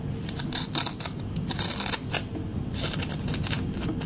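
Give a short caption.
Crunchy crinkle-cut potato chips crackling and clicking in quick, irregular snaps.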